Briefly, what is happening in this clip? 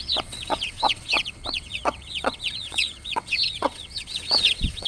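A brood of newly hatched chicks peeping without pause.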